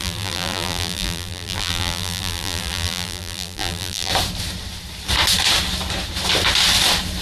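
Plastic bag and packaging crinkling and rustling as a parcel is unwrapped by hand, in irregular bursts that come thicker and louder in the second half.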